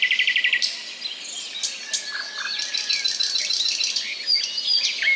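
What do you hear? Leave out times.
Wild forest birds chirping and calling over one another.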